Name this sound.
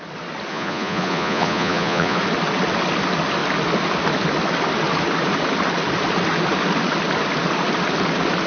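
stream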